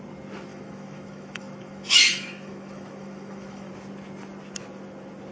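A pet parrot gives one short, harsh squawk about one and a half seconds in, over a steady low hum.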